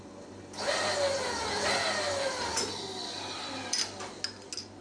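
Milling machine taking a facing cut on metal, the cut noise carrying a wavering, falling squeal. The cutting stops about four seconds in, followed by a few sharp clicks.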